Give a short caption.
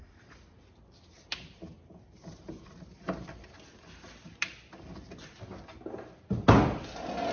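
Hand tools working on a brake caliper: a long ratchet loosening the caliper mounting bolts.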